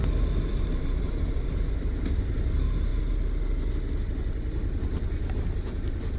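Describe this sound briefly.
Honda NC700X motorcycle's parallel-twin engine running at low speed, with a steady low rumble of engine and road noise.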